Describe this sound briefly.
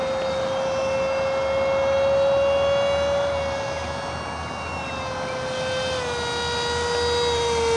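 Electric 50 mm ducted fan of a Skyangel A-4 Skyhawk RC jet whining in flight.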